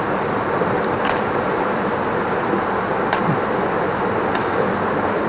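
A bolo knife knocking and cutting at a plant's roots and stems: three or four sharp clicks, one to two seconds apart, over a steady rushing hiss.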